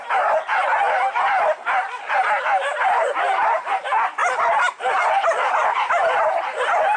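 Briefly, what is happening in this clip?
A pack of boar-hunting dogs barking and yelping without pause, many voices overlapping.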